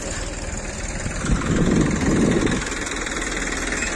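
An old Massey Ferguson tractor's engine runs steadily while driving the hydraulic pump of a homemade loader. The sound grows louder for about a second in the middle, then settles back.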